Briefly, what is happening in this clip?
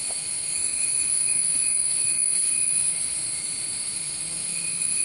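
Steady high-pitched insect chorus in the forest, holding several unchanging tones, over a low rumble.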